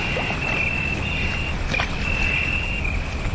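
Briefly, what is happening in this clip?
Crickets chirping in a night chorus.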